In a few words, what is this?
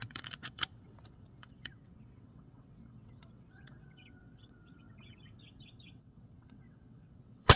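air rifle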